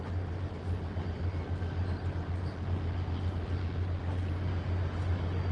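EMD GP30 diesel locomotive's turbocharged 16-cylinder engine running with a steady low rumble as it pulls the train slowly past, with a few faint clicks.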